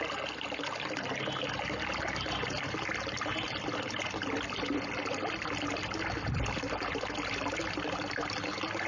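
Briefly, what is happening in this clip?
Water trickling steadily into a backyard pond.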